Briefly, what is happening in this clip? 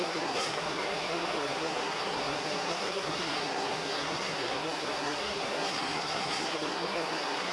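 Waste segregation machine running.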